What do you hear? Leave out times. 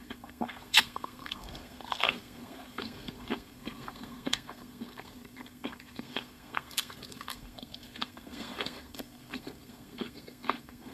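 A person chewing and biting leftover sushi and grilled shrimp close to the microphone, with many scattered sharp clicks and small crunches. A steady low hum runs underneath.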